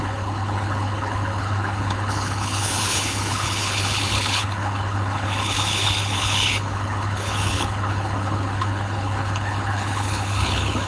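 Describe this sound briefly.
Wood lathe running with a steady motor hum while a hand-held turning tool scrapes against the spinning wooden workpiece, coming in repeated bursts of scraping as the tool bites.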